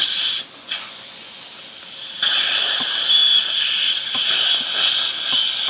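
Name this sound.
dental suction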